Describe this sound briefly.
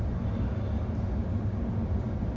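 Steady low rumble of a glass furnace burning, an even noise with no rhythm or breaks.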